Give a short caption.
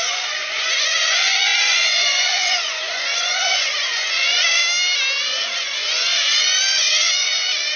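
Several 1/10-scale nitro touring cars racing, their small two-stroke glow engines whining at high revs. The pitches overlap and keep rising and falling as the cars accelerate down the straights and lift off for the corners.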